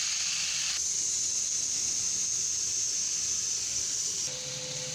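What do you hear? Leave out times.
Chopped okra frying in hot oil in a kadhai, a steady sizzle, stirred with a metal spatula that clicks against the pan now and then.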